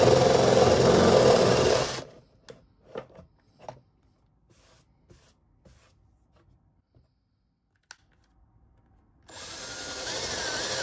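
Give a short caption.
Ryobi cordless drill boring into a white-faced wooden board with a spade bit.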